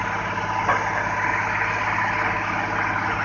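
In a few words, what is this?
road roller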